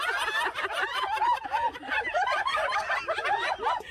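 Several people laughing at once, their voices overlapping continuously.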